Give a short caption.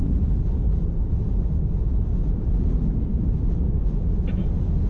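Steady low road and wind noise heard inside a Tesla Model 3's cabin at highway speed on wet pavement, with no engine sound since the car is electric; gusting crosswind and rain on the body add to it, with a few faint ticks from rain.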